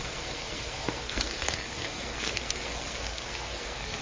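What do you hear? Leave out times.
Plastic UMAi dry-aging bag rustling and crinkling lightly as hands slide and smooth it on a table, with a few faint ticks, over a steady low background rumble.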